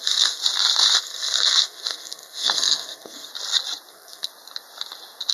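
Clear plastic bags crinkling as hands handle and move them about, in irregular rustles that come thick for about three seconds, then thin out, with one more rustle near the end.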